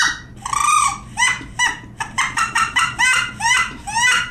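Duck Commander Woody wood duck call blown in a string of about a dozen short squealing notes, each rising in pitch, coming faster about halfway through. It is the call sequence for wood ducks that have committed and are coming in.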